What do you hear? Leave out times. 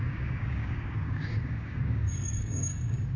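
City street traffic running steadily.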